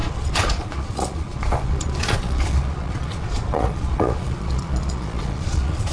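Tarot cards being handled on a table: soft rustles and light clicks, with two sharper slaps about half a second apart around three and a half seconds in.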